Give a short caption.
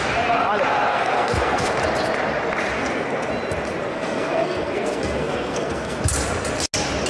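Sabre fencing in a large, echoing hall: repeated sharp knocks and thuds of footwork on the piste and of blades meeting, over a steady wash of background voices.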